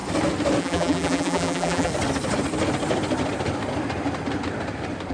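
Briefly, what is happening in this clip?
Narrow-gauge steam locomotive passing close by with its coaches: rapid exhaust chuffs and steam hissing from the cylinders over clattering wheels on the rails.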